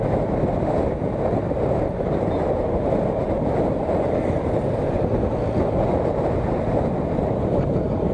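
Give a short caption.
Motorcycle riding at road speed, heard through a helmet-mounted action camera: a steady, dense rumble of wind and road noise with the engine running underneath.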